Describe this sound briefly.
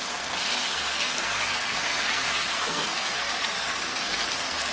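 Marinated chicken thighs sizzling in hot oil in a frying pan, a steady hiss, with a few light scrapes and knocks of a wooden spatula turning the pieces.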